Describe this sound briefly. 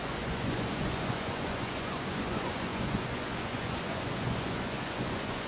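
A steady, even hiss on an open-air recording.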